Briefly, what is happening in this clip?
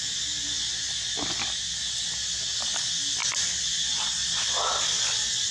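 Steady, high insect chorus droning throughout, with a few short clicks and rustles.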